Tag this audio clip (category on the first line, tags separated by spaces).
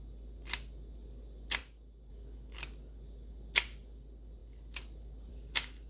Sound effects > Objects / House appliances
scoop ice-cream-scooper foley Phone-recording